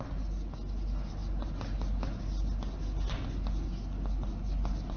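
Chalk writing on a blackboard: a quick, irregular run of taps and short scratches as the chalk strokes out characters, over a steady low hum.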